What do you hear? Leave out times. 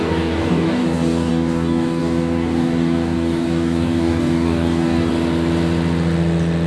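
Ventrac 4500 compact tractor's engine running steadily at a constant speed while it mows with a front-mounted wide area mower deck.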